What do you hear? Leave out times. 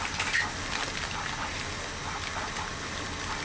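Latex gloves rustling and crackling faintly, with a few sharp crinkles.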